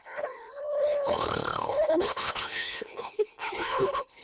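Seven-month-old baby squealing and laughing loudly in high-pitched, drawn-out shrieks, with a rough, breathy stretch about a second in.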